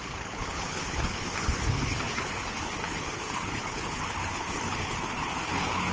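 Ground fountain fireworks spraying sparks: a steady rushing hiss, with a few small crackles and pops from the crackling stars.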